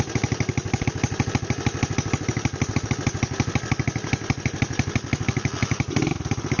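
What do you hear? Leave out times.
Small 100cc dirt bike engine running steadily at high revs throughout, a fast, even pulsing, as the bike climbs a hill on which its tyre won't grip.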